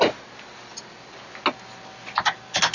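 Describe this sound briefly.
Typing.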